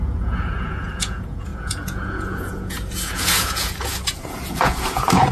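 Low background noise, then a sharp click about four and a half seconds in and a few smaller clicks and taps near the end: handling of multimeter test probes and the meter's rotary dial.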